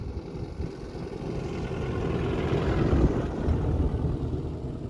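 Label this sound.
vehicle engine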